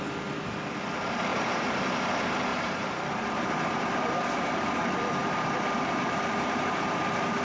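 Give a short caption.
VDF deep hole boring machine running: a steady mechanical whir with a constant hum as the workpiece turns in the chuck.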